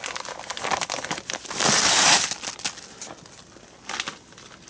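Plastic bag of dark brown sugar crinkling and rustling as the sugar is shaken out of it, in irregular crackles with a louder rustle about two seconds in.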